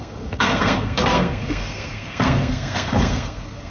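A metal baking tray being slid into an oven and set on its wire rack: four short knocks and scrapes of metal on metal.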